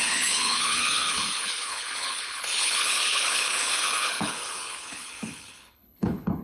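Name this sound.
power drill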